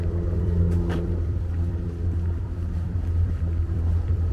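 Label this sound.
engine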